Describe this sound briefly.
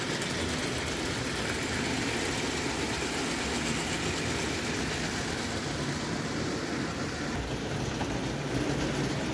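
Bing live-steam 0 gauge tinplate locomotive and its passenger cars running on tinplate track: a steady rolling rumble and clatter of wheels on the tin rails.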